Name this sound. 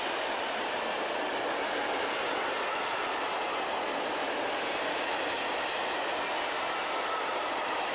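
freight train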